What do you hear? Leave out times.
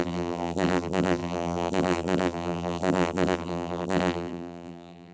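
Level-crossing warning bell ringing with a steady repeating tone.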